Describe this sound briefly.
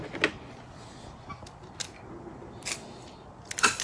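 Clear adhesive tape being pulled off its roll and torn, heard as several short rasps and crackles.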